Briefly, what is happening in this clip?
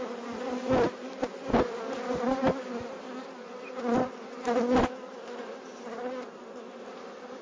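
Honeybee colony buzzing steadily over an opened hive, from bees the keeper calls protective but not angry. About a dozen irregular knocks and bumps from the wooden hive frames being handled break through the hum.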